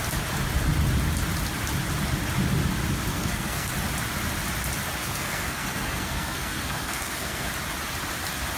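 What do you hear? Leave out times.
Heavy rain pouring steadily during a squall-line thunderstorm, with low rumbles of thunder now and then.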